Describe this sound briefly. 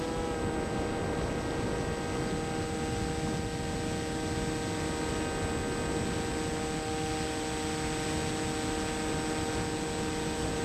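Onboard sound of a large radio-controlled model airplane in flight.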